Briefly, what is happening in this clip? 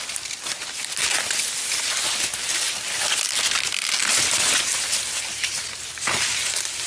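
Dry corn leaves and husks rustling and crinkling as corn plants are handled, with sharp cracks and snaps as ears are broken off the stalks.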